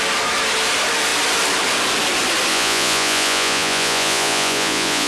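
Engines of several small pickup-style race trucks running hard as they race around a dirt oval: a loud, steady mix of engine noise whose pitch wavers as the trucks pass and turn.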